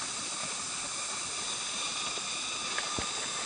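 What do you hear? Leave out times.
Steady high-pitched insect chorus shrilling without a break, its pitch bands shifting slightly now and then.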